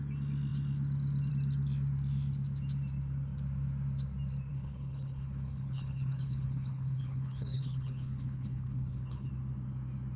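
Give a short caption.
A steady low engine hum, like a nearby vehicle running, dominates. Small birds chirp and trill over it in short high calls throughout.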